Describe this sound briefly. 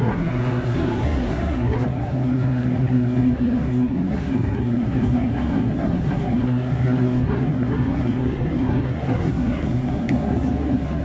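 Kato HD512 crawler excavator's diesel engine running steadily under digging load, heard from inside the operator's cab, with a faint wavering whine from the hydraulics as the bucket scoops and lifts wet mud.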